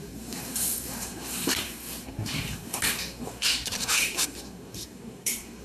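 Light footsteps and small handling clicks, scattered and irregular, over a low steady hum in a quiet room.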